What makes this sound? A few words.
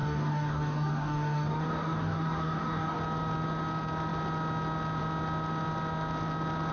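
aircraft engine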